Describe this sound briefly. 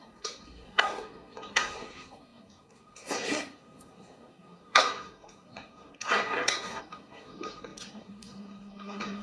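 A spoon scraping and knocking against the inside of a metal rice-cooker inner pot as porridge is scooped out, at irregular intervals with a handful of sharper knocks, some with a short ring.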